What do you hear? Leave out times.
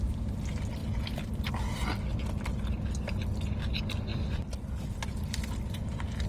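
Close-up wet eating sounds: bites into a sauce-drenched burger and messy chewing, with short sharp smacks scattered through, over a steady low hum.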